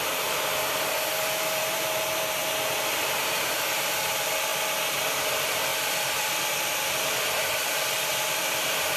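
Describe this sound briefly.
Steady loud air hiss of a mist coolant sprayer over a CNC milling machine cutting with a 3-flute carbide end mill.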